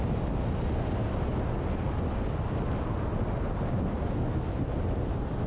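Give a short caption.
Steady road noise of a car cruising on an expressway: a low rumble of tyres on asphalt mixed with wind noise, even and unbroken throughout.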